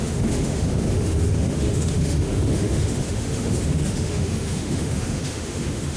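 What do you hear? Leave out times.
Rainstorm: steady rain with rolling thunder.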